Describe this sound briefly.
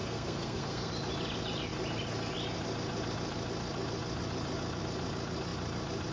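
An engine idling steadily.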